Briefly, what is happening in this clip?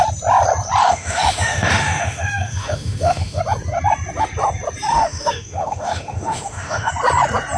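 Farmyard chickens clucking.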